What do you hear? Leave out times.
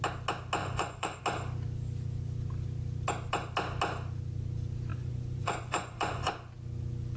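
A metal bar rapping a workpiece held in a South Bend lathe's spindle to knock out its runout.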